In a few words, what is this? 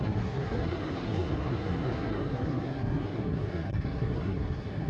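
jet airliner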